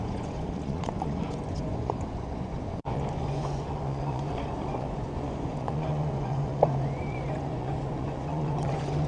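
Water lapping and sloshing close by, with a steady low motor hum underneath and a few small clicks.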